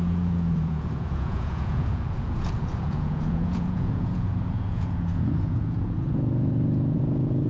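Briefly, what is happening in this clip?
Road traffic: motor vehicle engines running steadily.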